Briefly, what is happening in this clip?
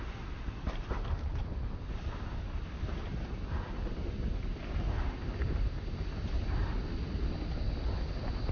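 Wind buffeting a helmet-mounted camera's microphone as a downhill mountain bike descends a dirt singletrack, with a steady low rumble and small clicks and rattles from the tyres and bike over the rough ground.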